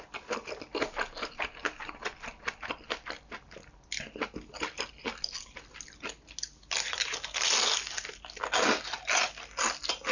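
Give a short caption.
Close-miked eating sounds.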